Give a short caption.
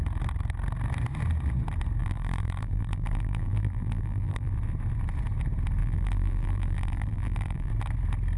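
ATV engine running steadily as the quad is ridden along a rough dirt trail, heard loud and close from a camera mounted on its front rack. Frequent short knocks and rattles come from the rack and body jolting over the bumps.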